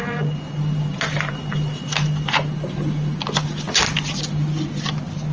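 Scattered sharp clicks and light rattles of handling at a benchtop hematology analyzer, the loudest about four seconds in, over a steady low pulsing hum. A steady whine of several even tones stops about half a second in.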